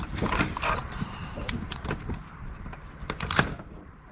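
Irregular knocks and clatter of someone moving about and handling gear on a boat, the loudest a sharp knock about three and a half seconds in, over a steady low wind rumble on the microphone.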